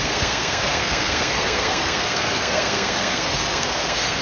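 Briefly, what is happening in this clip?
Heavy rain falling steadily on banana leaves, garden plants and muddy ground, with water running off the edge of a thatched roof.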